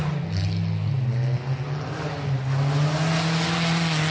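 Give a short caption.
Racing car engine on a dirt circuit, revving up and dropping back again and again as the car accelerates out of and slows into the corners, with its pitch rising and falling.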